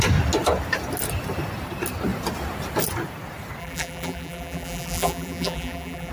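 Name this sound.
hand tools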